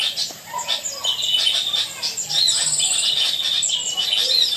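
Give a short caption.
Small birds chirping and twittering without a break, high and busy.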